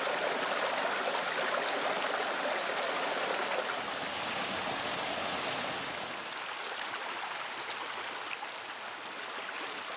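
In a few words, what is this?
stream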